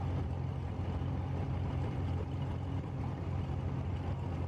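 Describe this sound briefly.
Several antique farm tractor engines, among them a two-cylinder John Deere, running steadily at low speed as they move in a slow line, a continuous low engine sound.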